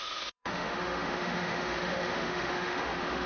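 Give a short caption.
Excavator-mounted hydraulic tunnel saw with a large water-cooled diamond blade cutting into a concrete block: a steady high whirring hiss.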